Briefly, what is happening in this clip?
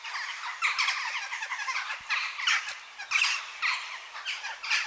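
Jackdaws calling: a steady, irregular stream of many short, sharp calls overlapping one another.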